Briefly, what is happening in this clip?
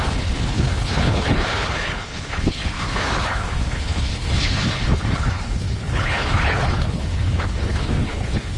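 Constant low wind rumble on an action camera's microphone while skiing downhill.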